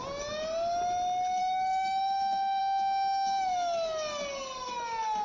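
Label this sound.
siren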